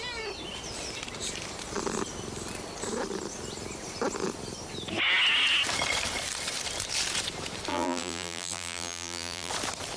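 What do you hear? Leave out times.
A cat scuffling with young chameleons in a leafy bush.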